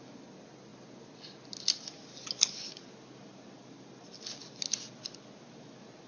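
Sharp little clicks and scrapes of a die-cast toy car being handled and turned over in the fingers close to the microphone, in two short clusters, about one and a half seconds in and again about four and a half seconds in.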